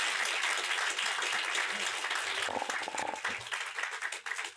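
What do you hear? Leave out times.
Audience applauding.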